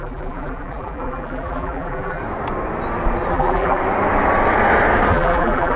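Wind buffeting and tyre noise picked up on an e-bike rider's chest-mounted camera while riding: a rushing sound with a faint hum that grows steadily louder over the second half.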